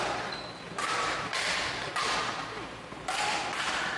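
Badminton doubles rally: rackets hitting the shuttlecock with sharp cracks, about six irregularly spaced hits, each ringing on briefly in the large hall.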